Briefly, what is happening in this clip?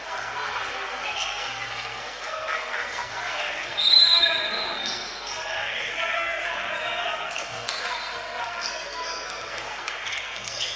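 Voices of players and spectators talking in an echoing sports hall.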